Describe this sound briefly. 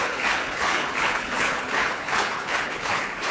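Large audience applauding.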